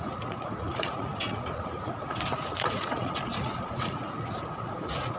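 Steady low background rumble with a faint steady tone, over light clicks and rustles of electrical wire being handled, with one sharper click about three seconds in.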